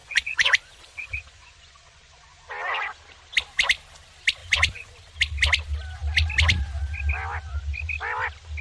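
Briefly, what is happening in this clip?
Common quail calling: short notes repeated rapidly in runs, with brief pauses between the runs.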